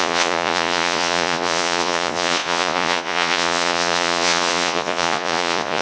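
Steady rushing wind noise on the microphone.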